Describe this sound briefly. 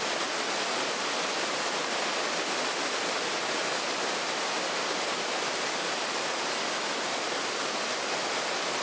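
A thin waterfall splashing down onto boulders close by, over a rocky mountain stream rushing below, making a steady, unbroken hiss of falling and running water.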